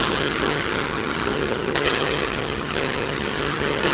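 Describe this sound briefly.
Hockey skates scraping and carving across rink ice, a steady hiss and rumble, with a few sharp knocks from sticks and puck.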